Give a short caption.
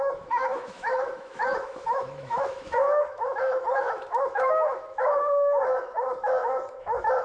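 Coonhounds barking treed.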